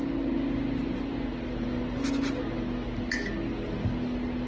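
A paintbrush clinks once against the rinse-water jar about three seconds in, a short sharp tap with a brief ring, followed by a softer knock. A low steady hum runs underneath.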